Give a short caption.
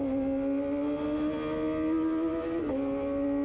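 Kawasaki ZX-25R inline-four engine through an aftermarket Pro Race exhaust, heard close to the exhaust tip while riding. The high-pitched exhaust note rises and falls with the revs and steps suddenly in pitch at several gear changes.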